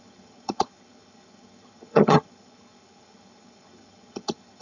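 Computer mouse and keyboard clicks against near silence: two soft clicks near the start, a louder double click about two seconds in, and a few light clicks near the end.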